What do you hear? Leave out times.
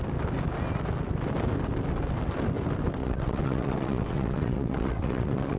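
ATV engine running steadily under way, with heavy wind buffeting the microphone.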